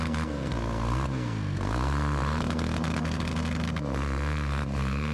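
Off-road enduro motorcycle engine revving hard. Its pitch dips and climbs back several times, with some knocks and clatter over it.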